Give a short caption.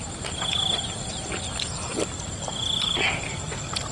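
Close-miked wet chewing and mouth clicks of someone eating raw shrimp salad.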